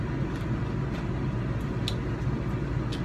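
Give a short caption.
Steady low room hum, with a few faint, scattered clicks.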